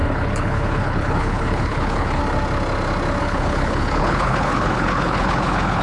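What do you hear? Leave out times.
Front loader's diesel engine running steadily under load.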